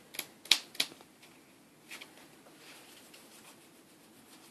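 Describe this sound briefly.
Sleeved trading cards being handled and shuffled in the hand.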